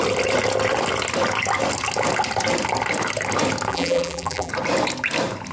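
Tamarind water being poured into a pan of raw fish in a ground coconut-spice paste: a steady splashing pour that thins out into a few separate drips and clicks near the end.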